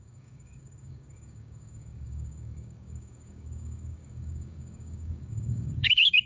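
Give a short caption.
Sooty-headed bulbul calling.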